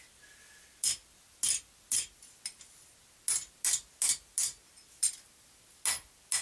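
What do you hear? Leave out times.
Blacksmith's hand hammer striking a red-hot steel bar on an anvil.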